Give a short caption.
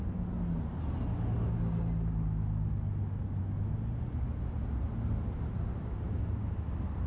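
Road traffic: several cars pass one after another, their engine hum swelling and fading over a steady low rumble of tyres on the road.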